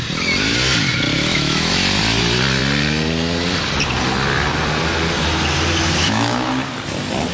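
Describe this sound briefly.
Motorcycle engine revving and accelerating, its pitch rising and falling again and again, heard in several spliced-together passes with abrupt changes at each cut.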